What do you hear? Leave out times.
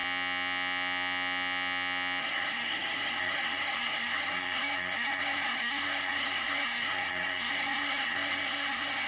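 Electric hair clippers running with a steady, even buzz.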